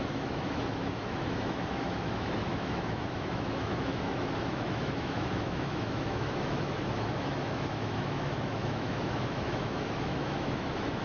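Manroland Roland 708 eight-colour sheetfed offset press running and printing: a loud, steady mechanical rush with a low hum underneath.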